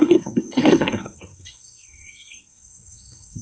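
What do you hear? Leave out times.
Insects droning steadily at a high pitch in riverside forest.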